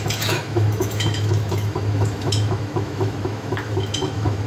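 Steel spatula clinking against the inside of an aluminium pressure cooker while stirring salt and chili powder in hot oil: a few sharp, scattered clicks over a steady low hum.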